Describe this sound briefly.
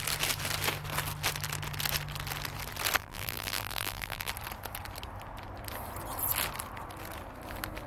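Plastic snack bag being handled close by, giving a run of irregular crinkling and crackling.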